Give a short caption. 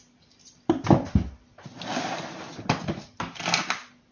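Tools and small metal parts of a model nitro engine handled on a cloth-covered table: irregular clicks, clinks and rustling.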